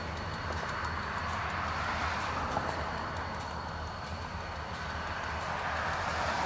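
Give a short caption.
Pan Am Railways diesel-electric locomotive running as it slowly approaches along the track.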